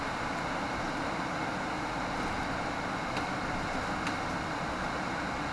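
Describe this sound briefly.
Cabin noise of a 2018 Nova Bus LFS diesel city bus on the move: steady engine and road noise, with a few faint clicks.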